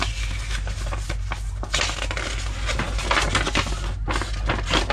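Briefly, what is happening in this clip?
Crinkling and rustling of a folded paper instruction leaflet being pulled out of a small cardboard box and unfolded by hand.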